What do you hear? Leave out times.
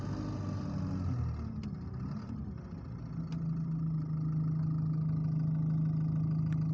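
Bus engine heard from inside the passenger saloon.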